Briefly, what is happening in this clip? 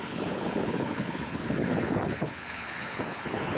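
Wind buffeting a phone's microphone while cycling, a loud rough rush that swells and eases.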